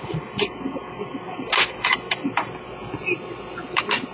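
Small sharp clicks and taps of a watchmaker's fine metal tool against a wristwatch's dial, hands and movement holder. They come irregularly, about nine in all, with a quick run of several in the middle.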